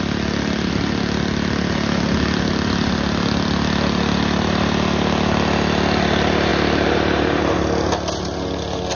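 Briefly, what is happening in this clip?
Honda UM2460 walk-behind rotary mower running steadily under load as it cuts grass.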